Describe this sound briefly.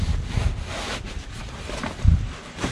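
Camo fabric seat cover rustling and rubbing as it is pulled and tucked over a truck seat, in irregular swishes with a few dull knocks against the seat.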